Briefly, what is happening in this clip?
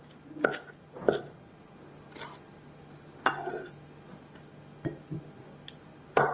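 Cleaver on a wooden chopping board.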